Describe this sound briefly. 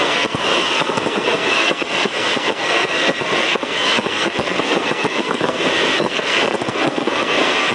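Fireworks carried by a balão fogueteiro, a Brazilian fireworks balloon, going off as a dense, unbroken crackle of many small pops.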